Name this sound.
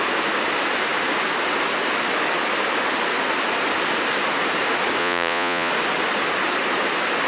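waterfall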